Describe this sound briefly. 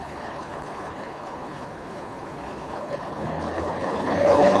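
Background road traffic.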